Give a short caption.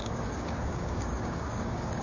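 Two cats chewing dry kibble: scattered short, sharp crunches over a steady low outdoor background, with a thin, steady high insect trill.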